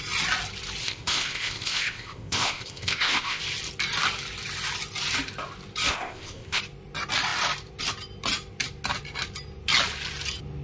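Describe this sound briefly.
Metal spoon and spatula stirring sea snails in their shells around a wok in sauce: irregular scraping against the pan with clinks and clatters of the shells, broken by a couple of short pauses.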